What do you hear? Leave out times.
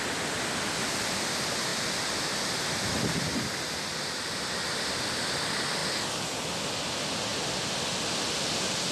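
Wide, many-stranded waterfall rushing into its plunge pool, a loud, steady, even rush of falling water.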